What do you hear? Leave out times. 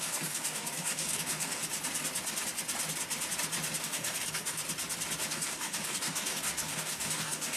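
Britek jaw crusher for construction rubble running under load: a steady motor hum beneath a dense, continuous clatter of rubble being crushed and gravel pouring from the discharge chute.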